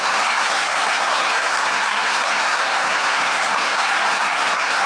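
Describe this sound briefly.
Audience applauding steadily.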